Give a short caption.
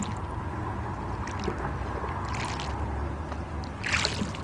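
Small waves lapping and washing over a pebble shore.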